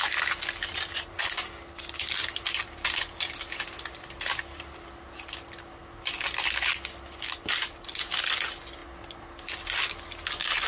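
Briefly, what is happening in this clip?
Small sealed clear plastic bags of tiny black laptop screws crinkling in irregular bursts as they are handled and squeezed, the screws shifting inside.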